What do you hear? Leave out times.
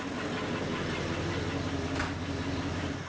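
1961 Mercury Meteor's V8 engine idling steadily on its new carburetor and mechanical fuel pump.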